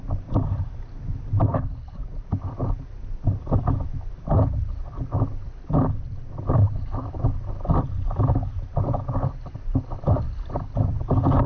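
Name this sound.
water slapping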